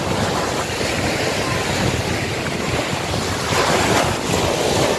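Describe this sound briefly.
Wind buffeting the phone's microphone.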